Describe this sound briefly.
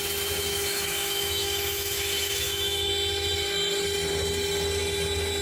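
CNC router spindle whining steadily as its bit cuts aluminium composite panel, the cutting noise loud over the whine.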